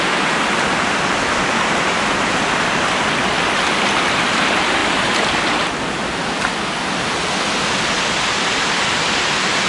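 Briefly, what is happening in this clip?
Shallow river rushing over rock ledges in small cascades.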